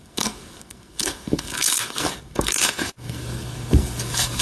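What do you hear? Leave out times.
Dried crust of iceberg slime crackling and crunching as fingers press on it and break through it.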